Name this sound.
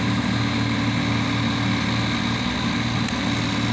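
engine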